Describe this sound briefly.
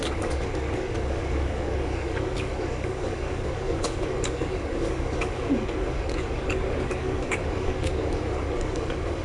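Small, scattered clicks and crackles of boiled-egg shell being picked off with the fingers, over a steady low background hum.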